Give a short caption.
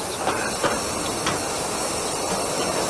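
Narrow-gauge steam train running, heard from a carriage behind a Barclay 0-6-0T tank locomotive: a steady rumble of wheels with scattered clicks over the rail joints, and steam hiss.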